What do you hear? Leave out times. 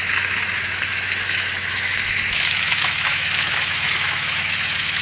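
Sand-and-water slurry gushing from a discharge pipe and splashing onto the mud of a backfilled pit, over the steady hum of the pump engine.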